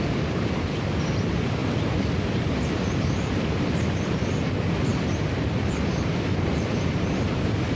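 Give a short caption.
Waterfall and river rapids rushing: a loud, steady wash of water noise. A couple of faint, short high chirps stand out above it.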